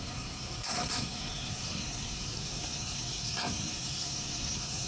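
Sharp clicks of the hitch bike rack's wheel-holder parts being handled and fitted around a road bike's front wheel: two quick clicks close together about a second in, then one more a couple of seconds later.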